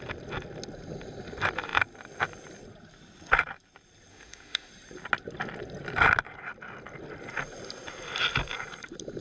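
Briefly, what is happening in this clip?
Underwater sound of a scuba diver's breathing.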